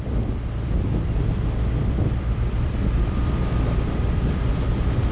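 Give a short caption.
Touring motorcycle riding at a steady cruising speed: engine running evenly under wind rushing over the microphone.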